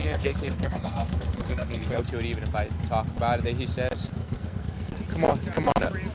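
Indistinct voices of people talking at a distance, over a steady low rumble.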